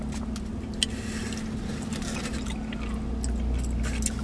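Eating sounds: a plastic fork picking and tapping at oxtail meat in a foam takeout container, with small chewing noises, over a steady low hum inside a vehicle cabin. One sharp tick about a second in, and the low rumble swells in the second half.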